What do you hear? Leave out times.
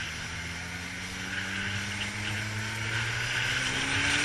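Vehicle engine heard from an onboard camera while driving a winding road.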